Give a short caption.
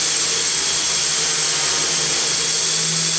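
A quadcopter's four 1000Kv brushless motors and propellers running while it hovers: a steady buzzing whine whose pitch wavers slightly as the motor speeds adjust.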